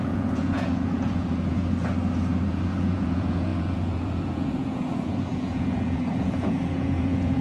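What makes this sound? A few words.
excavator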